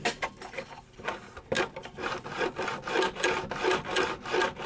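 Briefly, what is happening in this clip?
Hand-sanding a small plastic part on a sheet of sandpaper laid flat on a tile: rapid back-and-forth scraping strokes in two long spells, with a few clicks and handling of parts in the pause between them.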